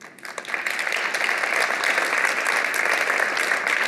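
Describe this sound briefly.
Audience applauding.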